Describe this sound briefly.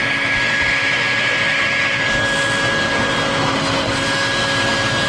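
Shop vacuum switched on and running steadily with a constant motor whine, sucking sand out from around a truck's frame rail.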